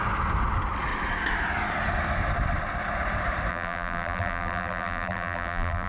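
Lonking CDM835E wheel loader's diesel engine running steadily as the machine drives slowly across sand. A single sharp click about a second in.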